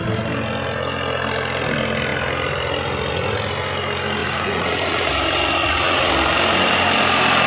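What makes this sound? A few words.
tractor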